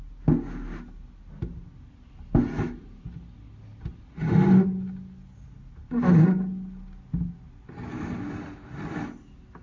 The sound of table when pushed or moved from its place.